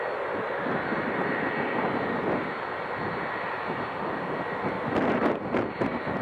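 Boeing 757 jet engines running on the runway: a steady rushing noise with a faint high whine. Near the end, wind buffets the microphone.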